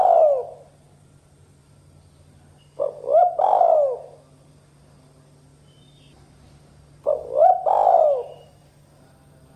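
Spotted dove cooing: three phrases about four seconds apart. Each phrase is a couple of quick short notes leading into a longer, arching coo.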